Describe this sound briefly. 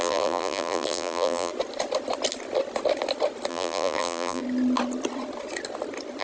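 Close-miked crunching and chewing of a soft grey block of chalk being bitten and eaten.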